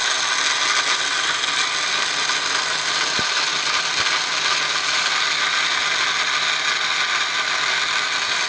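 Lionel Steam Clean and Wheel Grind Shop's wheel-grind assembly switching on suddenly and giving a steady, harsh grinding noise, the simulated sound of a locomotive wheel being ground.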